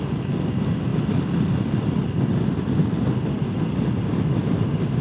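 Steady wind rush and road noise on the rider's microphone while riding a Suzuki Burgman 650 maxi-scooter at cruising speed.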